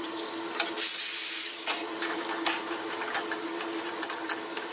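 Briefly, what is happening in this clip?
Three short hissing sprays from a pressurised nozzle.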